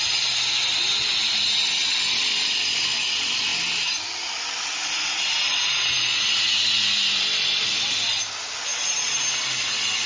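A loud, steady high-pitched hiss that dips briefly twice, with faint voices underneath.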